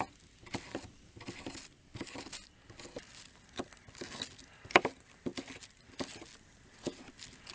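Knife chopping a green bell pepper on a small wooden cutting board: irregular sharp knocks of the blade cutting through the crisp pepper onto the wood, one louder than the rest about four and a half seconds in.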